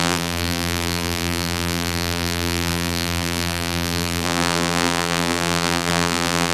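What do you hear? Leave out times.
Steady rain falling, an even wash of noise that changes abruptly in level and tone several times.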